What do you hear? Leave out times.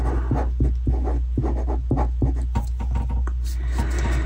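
Micron fineliner pen writing on planner paper: faint scratching of the nib with many small, irregular ticks as the strokes start and stop.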